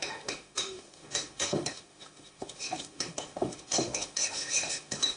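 A metal spoon stirring a sauce in a ceramic bowl, clinking and scraping against the bowl in quick, irregular strokes.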